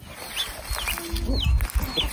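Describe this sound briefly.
Birds calling.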